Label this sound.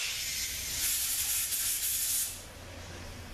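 air jet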